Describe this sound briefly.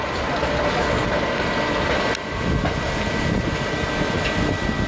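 Two WM15A rail motor trolleys running past, their wheels rumbling and clattering on the track.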